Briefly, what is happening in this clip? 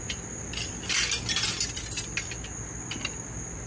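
Scrap copper pipe being handled, with irregular metallic clinks and knocks as pieces strike one another. A steady high-pitched whine sits under it.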